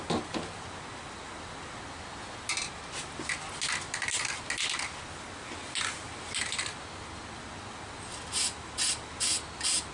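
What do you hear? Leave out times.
Aerosol spray-paint can let off in many short hissing puffs, with clicks and knocks of the can and a mask being handled.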